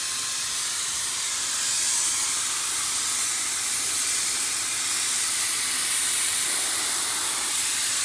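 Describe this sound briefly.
DYC DipSprayer, an HVLP spray gun fed by a hose, spraying dip coating onto a car: a steady hiss of rushing air and atomised spray.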